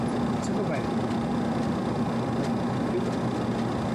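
Steady ventilation and equipment hum of an airliner cockpit, with faint crew voices in the background.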